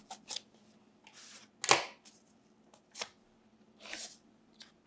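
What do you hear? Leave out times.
Small scissors snipping paper: a series of sharp, irregularly spaced snips.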